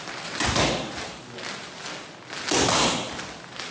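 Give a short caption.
Low kicks and punches landing on handheld kick pads.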